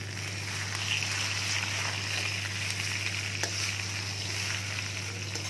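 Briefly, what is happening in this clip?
Taro-leaf parcels filled with gram-flour paste sizzling in hot oil in a kadai.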